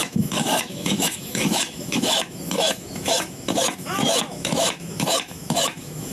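Hand file rasping back and forth on the tip of a homemade fishing spear, sharpening the point, in quick regular strokes of about two a second that stop near the end.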